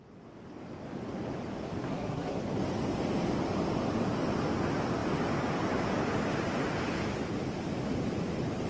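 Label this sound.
ocean waves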